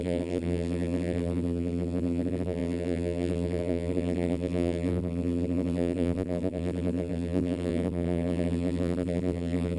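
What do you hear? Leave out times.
Dirt bike engine riding a rough woods trail, revving up and down continually as the throttle is worked, its pitch rising and falling without a break.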